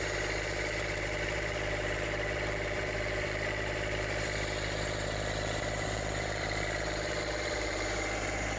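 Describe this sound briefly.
2007 Skylift Mini-Derrick's engine idling steadily.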